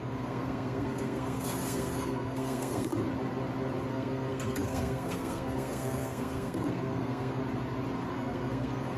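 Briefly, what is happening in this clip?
Harvest Right home freeze dryer running as it cools its chamber: a steady refrigeration hum, with a few light clicks and clanks as metal trays of bread are slid onto the shelves.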